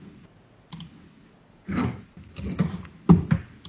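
Computer mouse and keyboard clicks: a scattered run of short, sharp clicks, the loudest a little over three seconds in.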